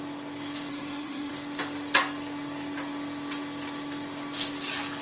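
Soft crumbly rustling of drained cheese curd being handled and dropped into a plastic ventilation-pipe cheese mould, with a few light taps around one and a half seconds in and a short crackle near the end. A steady low hum runs underneath.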